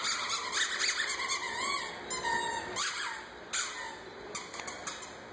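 Squeaky dog toy squeaking a few times as a boxer mouths it in a trainer's hand, followed by a few sharp clicks.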